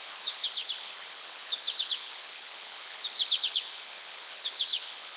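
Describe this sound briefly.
Forest insect chorus: a steady high-pitched buzzing trill over faint, evenly repeated pulses.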